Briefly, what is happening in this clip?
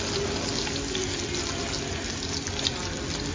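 Onion and garlic frying in oil in a pan, a steady sizzling hiss with small crackles.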